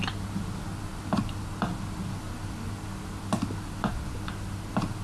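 Computer mouse left-button clicks: about eight faint, short clicks at irregular intervals.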